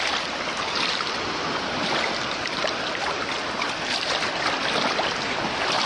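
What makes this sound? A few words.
sea waves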